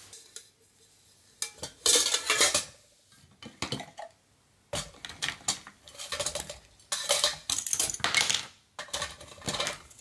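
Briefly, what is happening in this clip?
Metal camp billy pots (DUG Takibi-kan) and their lids being handled and nested: irregular clinks and clanks of metal on metal as items are packed inside and lids pressed on.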